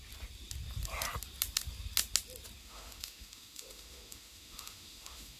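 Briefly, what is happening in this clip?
Gizzard shad grilling on a wire rack over charcoal: irregular sharp crackles and pops, the fish fat spitting on the hot coals.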